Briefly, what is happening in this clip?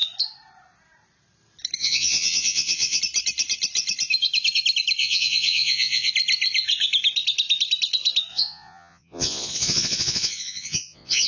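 Lovebird ngekek.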